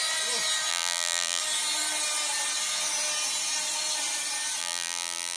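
7-1/4-inch circular saw fitted with a framing blade, cutting a long wood board. The motor runs steadily under load with a constant whine, easing slightly near the end.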